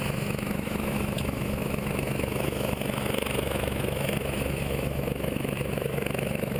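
Medical rescue helicopter's turbine engine and rotor running steadily on the ground after landing, loud and unbroken.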